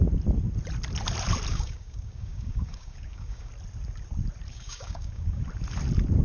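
Wind rumbling on the microphone, with small lake waves washing over a pebble shore in a few brief, hissing swishes, the strongest about half a second in.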